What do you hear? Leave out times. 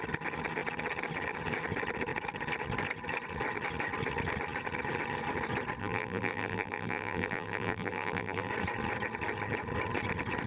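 Continuous loud rush with a steady whir, from the flying-fox trolley's pulleys running on the cable and wind on the trolley-mounted camera's microphone.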